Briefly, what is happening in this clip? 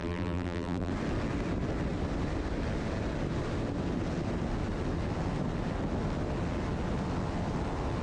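Beta 300 RR two-stroke enduro motorcycle running at speed on sand, heard through heavy wind buffeting on the onboard camera's microphone. The loud, steady wind noise largely buries the engine.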